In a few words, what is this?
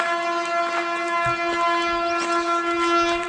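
train horn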